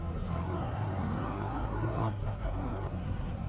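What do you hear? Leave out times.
Sport motorcycle engine with a loud aftermarket exhaust, accelerating.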